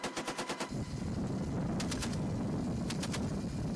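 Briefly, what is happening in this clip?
GAU-18 .50-calibre machine gun fired from the door of an HH-60 Pave Hawk in about a dozen short bursts, each a quick string of shots, over the steady noise and whine of the helicopter cabin.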